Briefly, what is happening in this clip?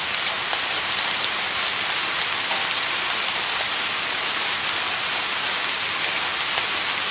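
Steady rain falling: an even hiss with a few scattered individual drop ticks standing out.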